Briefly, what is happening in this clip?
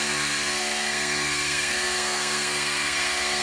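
Tormach PCNC 1100 CNC mill cutting 6061 aluminum with an end mill.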